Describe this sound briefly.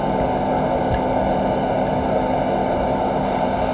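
Room tone: a steady low hiss and electrical hum, with a couple of faint clicks.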